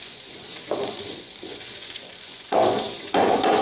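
Wooden spatula scraping and stirring mashed potato, onion and pea paste around a hot non-stick pan, over a faint sizzle of frying. There are a few scraping strokes, the two loudest near the end.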